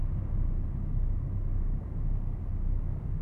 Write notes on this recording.
A boat is passing by on the Seine river. On this early morning, this is an industrial boat transporting containers.